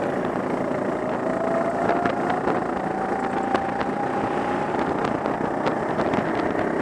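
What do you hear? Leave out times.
Go-kart engine running hard at close range from on board, its pitch climbing and dropping as the throttle is worked through the corners, with other karts running close ahead.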